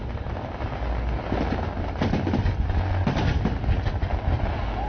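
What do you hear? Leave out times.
Aerial fireworks display with many shells bursting in quick succession, a dense run of bangs and crackles, with crowd voices underneath.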